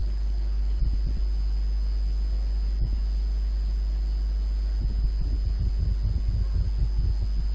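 Steady low electrical hum with a faint high whine, broken by a few soft low bumps, most of them clustered about four and a half to seven and a half seconds in.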